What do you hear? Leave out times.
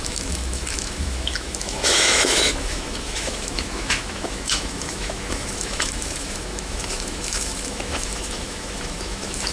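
Fingers mixing rice with dal on a steel plate: soft wet squishing and small clicks against the plate.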